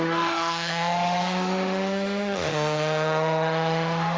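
Race car engine at high revs, pitch held steady, with a quick dip about two and a half seconds in before it climbs back to the same note, as the car pulls away.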